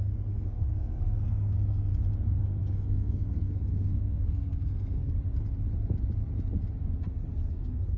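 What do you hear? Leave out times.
Steady low rumble of a moving car heard inside the cabin: engine and tyres on an unpaved gravel road, with a faint engine tone that drifts slightly up and down.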